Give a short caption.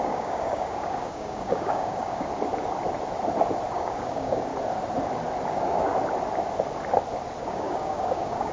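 Sea water lapping and splashing against a plastic kayak hull as it is paddled along, with irregular small splashes from the paddle strokes. The sound is muffled, most of it low and dull.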